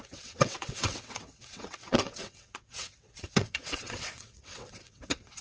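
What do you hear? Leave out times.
Irregular metallic knocks, clicks and rustling of hands working a Getrag 250G manual transmission on a floor jack into place under the car.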